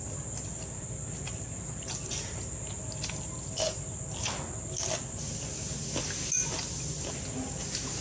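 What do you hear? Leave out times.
Chopsticks and spoons tapping and clinking now and then against china plates and a bowl, a few sharp clicks in all.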